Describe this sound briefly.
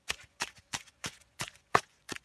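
Wooden pestle pounding chilli sauce in a coconut-shell bowl.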